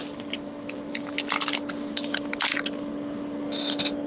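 Scattered light clicks and taps of small plastic craft beads and their packaging being handled, the sharpest click about two and a half seconds in. A faint steady hum runs underneath, and there is a brief rustle near the end.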